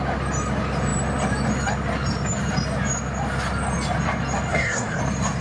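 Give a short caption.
Komatsu D41PX crawler bulldozer's diesel engine running steadily as the blade pushes a pile of crushed stone and soil, with scattered knocks and clanks from the machine.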